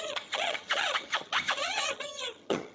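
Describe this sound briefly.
A squeaky dog toy squeezed over and over, about eight short squeaks that rise and fall in pitch.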